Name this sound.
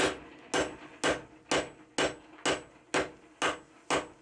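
hammer on anvil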